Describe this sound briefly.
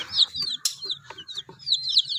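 A brood of young Phoenix long-tail chicks peeping without a break: many short, high, arched cheeps overlapping one another.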